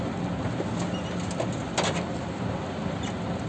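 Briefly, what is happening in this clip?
Group of white rats feeding and scrabbling through grass and vegetable scraps.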